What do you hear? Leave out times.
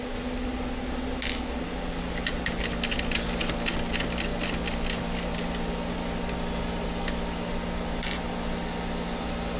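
Small, sharp clicks and taps of a precision screwdriver working the screws out of a laptop motherboard.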